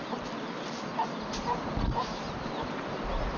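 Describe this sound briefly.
Chickens clucking.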